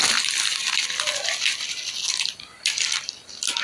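Plastic mailer bag crinkling and rustling as it is handled, with scattered sharp crackles that thin out toward the end.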